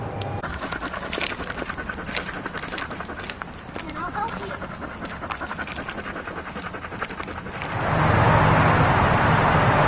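Dog panting rapidly and evenly. About seven and a half seconds in, a louder steady rushing noise with a low hum takes over.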